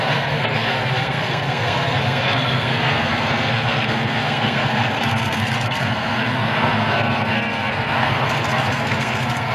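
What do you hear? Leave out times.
A formation of Supermarine Spitfires flying past, their V12 piston engines a loud, steady, multi-engine drone.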